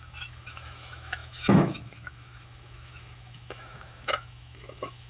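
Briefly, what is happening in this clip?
Handling noise from steel pliers clamped on a screw head in a wooden board.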